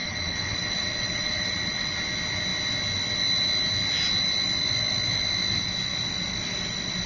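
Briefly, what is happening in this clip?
Twin-screw snack pellet extrusion line running: a steady high-pitched whine over a low motor hum.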